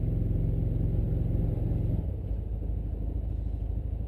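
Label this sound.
vehicle engine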